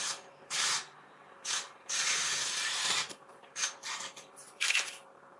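Handling noise from hands moving a smartphone and brushing the tabletop: several short rustling hisses, one lasting about a second, then two sharp clicks a little after four and a half seconds in.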